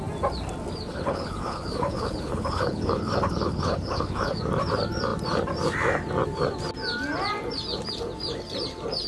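Hens clucking in a quick, even run of clucks, over small birds chirping high and fast. A bird gives a short gliding call about seven seconds in.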